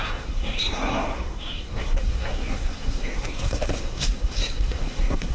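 A bare hand knocking and slapping on a tree trunk's bark: several sharp knocks in the second half, tapping the trunk to test the holds and to stir any animal living in the tree. Birds chirp in the background.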